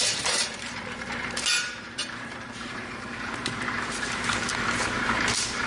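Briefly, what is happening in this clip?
Electric motor of an LD-007 scrap wire stripping machine running with a steady hum, under scattered metallic clinks and knocks as stripped copper cable and insulation are handled.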